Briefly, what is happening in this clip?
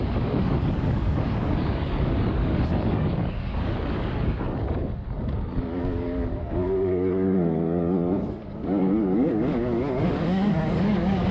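A 65cc two-stroke motocross bike racing, heard from the rider's helmet camera.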